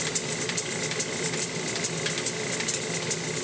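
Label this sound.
power hammer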